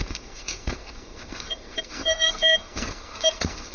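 Metal detector giving short, same-pitched beeps as its search coil passes over a buried test target, starting about two seconds in. Heavy footsteps thud in the mud, one louder thud near the end.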